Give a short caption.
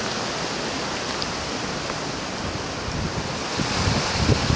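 Steady hiss of hurricane wind and rain as the storm passes.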